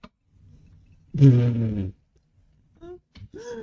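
A man's loud, drawn-out groan falling in pitch, about one and a half seconds in, followed by two short vocal sounds near the end. A single click comes right at the start.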